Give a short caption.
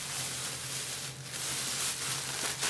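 Thin plastic flour bag crinkling and rustling as hands grip and handle it.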